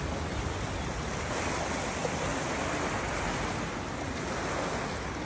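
Sea washing against the rocks of a small harbour, a steady rush.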